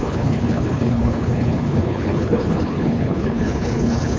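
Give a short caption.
Doctor Yellow 923-series Shinkansen inspection train rolling slowly along a station platform, with continuous running noise.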